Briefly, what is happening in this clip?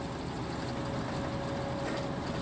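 Semi-truck engine and road noise heard inside the cab while cruising at steady speed: a continuous drone with a steady hum.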